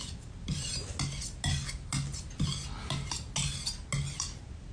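Head knife blade stroked quickly back and forth across a whetstone, a short scrape about twice a second, as the edge is honed.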